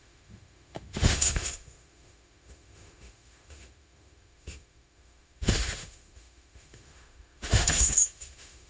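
Fabric cat tunnel rustling in three short bursts, the loudest about a second in, then two more near the end.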